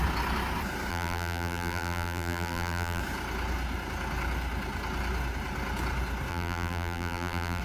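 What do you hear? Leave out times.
Engine of a modified crawler tractor running steadily with a deep, low rumble.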